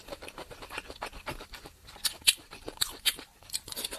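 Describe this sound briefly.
Close-miked mouth sounds of eating spicy, saucy food: wet chewing clicks all the way through.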